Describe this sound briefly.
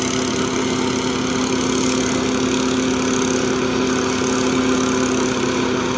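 Small portable engine-driven machine running steadily at constant speed, a continuous drone with a strong low hum.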